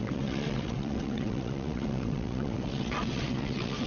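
Eating sounds: soft chewing and a few light clicks of a metal fork against plastic takeaway food containers, over a steady low background hum.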